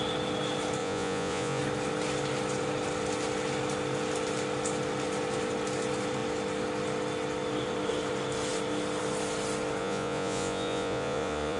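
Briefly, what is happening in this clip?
Steady hum of aquarium pumps: several constant tones over a low, even whir, with a few faint short clicks now and then.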